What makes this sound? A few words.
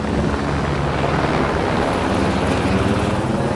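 helicopter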